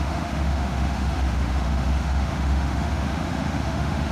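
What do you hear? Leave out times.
Construction machinery engines running steadily on a quarry floor, a constant low rumble.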